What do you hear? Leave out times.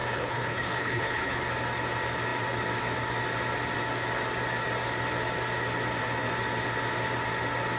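DoAll Romi 13-5 engine lathe switched on.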